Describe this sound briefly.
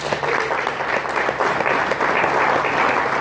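A small congregation applauding.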